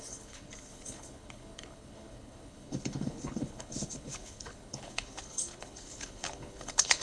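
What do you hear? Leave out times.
Trading cards and plastic binder pocket pages being handled: soft rustling and scattered light clicks.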